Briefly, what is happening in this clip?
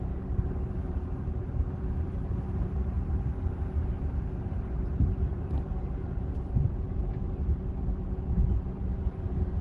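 Car driving along an orchard track, heard from inside the cabin with the window down: a steady low rumble of engine and tyres with a faint steady hum.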